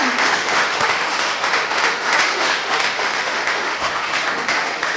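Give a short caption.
Audience applauding.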